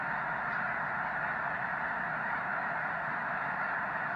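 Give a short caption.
A huge flock of snow geese calling all at once: a dense, unbroken din of honking at a steady level, with no single call standing out.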